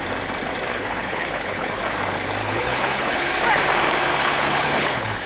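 Small speedboat's motor running steadily over the rush of water and wind, its pitch rising as it speeds up about three seconds in and falling back near the end.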